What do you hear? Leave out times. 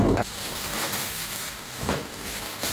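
Unboxing noises: a cardboard box and foam packing blocks scraping and knocking as an air purifier is lifted out.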